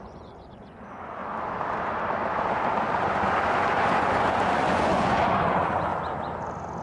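A car driving past on the road: tyre and engine noise swells to its loudest about four seconds in, then fades away.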